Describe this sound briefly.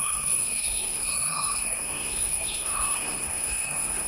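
A whiteboard marker writing, giving faint short squeaks now and then over a steady high-pitched whine in the background.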